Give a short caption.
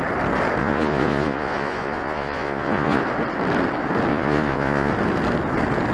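Wind buffeting the microphone of a camera mounted on a moving bicycle.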